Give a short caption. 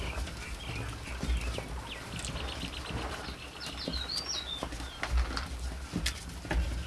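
Four-week-old Rottweiler puppies chewing and tugging at raw chicken held out by hand, with scattered short clicks and smacks.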